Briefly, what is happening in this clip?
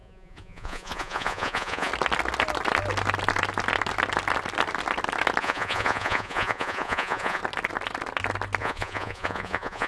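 Audience applauding.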